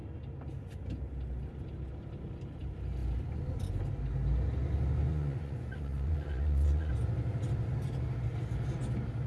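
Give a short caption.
Diesel engine of a semi-truck running, heard from inside the cab.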